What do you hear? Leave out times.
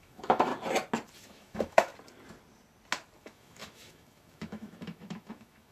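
Scattered clicks and knocks of a plastic computer keyboard case being handled and prodded with a flat prying tool.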